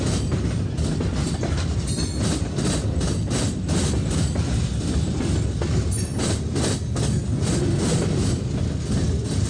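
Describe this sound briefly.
CP local freight train led by an EMD GP38-2 diesel locomotive.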